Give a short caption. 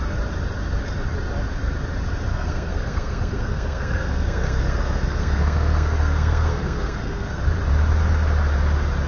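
Engines of a convoy of SUVs running as the cars move off, a steady low rumble.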